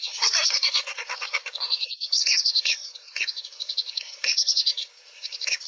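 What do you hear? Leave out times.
A flock of whistling ducks (belibis) calling, a lure-call recording.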